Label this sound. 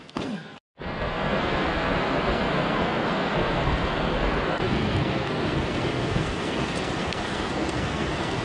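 stream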